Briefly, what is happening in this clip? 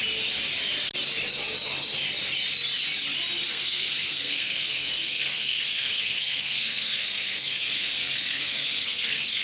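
Mynas chattering in a dense, shrill, unbroken chorus that holds steady at the same level throughout.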